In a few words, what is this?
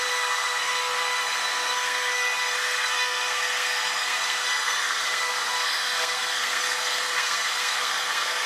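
router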